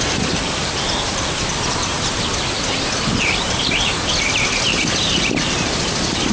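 Small birds chirping and singing in quick short notes, busiest about halfway through, over a faint steady hiss. Scattered soft knocks, with one sharper knock near the end.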